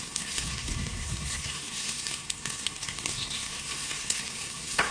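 Hot oil sizzling with a steady scatter of small crackles in pans where bok choy is sautéing in oil and butter, with a brief low rumble about a second in.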